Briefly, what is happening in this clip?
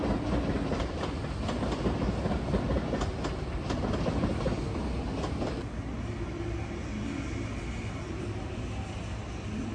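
A train running through a station's rail yard, heard against steady city background noise.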